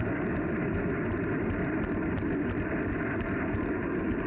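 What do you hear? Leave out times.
Steady wind rush and road noise on the microphone of a camera riding along on a bicycle at speed, muffled above the low and middle range, with a few light knocks from bumps.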